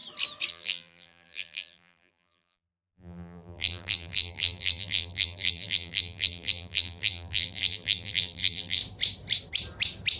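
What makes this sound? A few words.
songbird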